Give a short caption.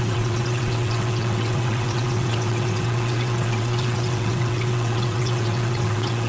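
Aquarium filter running: a steady trickle of water over a constant low hum.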